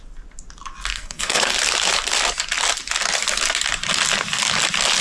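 Paper candy bag crinkling as it is handled, with a few faint ticks at first and steady dense crackling from about a second in.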